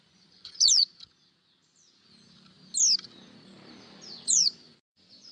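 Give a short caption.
Female white-eye (pleci) calling.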